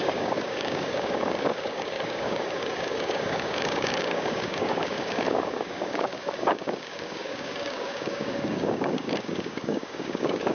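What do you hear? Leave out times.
Wind noise rushing over the microphone of an electric bike riding at speed, with a steady whine from its e-BikeKit 9C rear hub motor.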